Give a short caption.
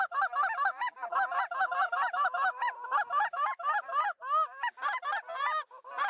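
A flock of geese honking and cackling, many short calls overlapping almost without a break.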